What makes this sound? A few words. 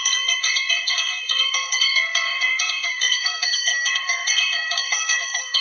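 bell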